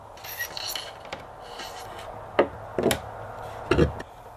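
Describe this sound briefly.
Hand rubbing and wiping, with scattered sharp clicks and knocks: the car's plastic bumper and diffuser lip being wiped down with isopropyl alcohol before taping.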